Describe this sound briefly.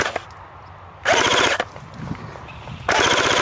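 Airsoft electric rifle firing full-auto bursts, each a buzzing rattle.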